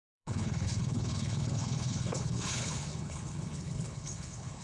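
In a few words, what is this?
vehicle engine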